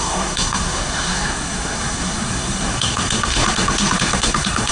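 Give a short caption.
Computer mouse button clicking.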